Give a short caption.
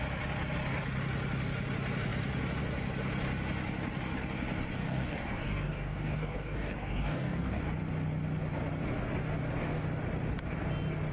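Diesel engine of a tracked armoured vehicle running as it drives, a steady low drone that shifts in pitch a few times as the engine speed changes.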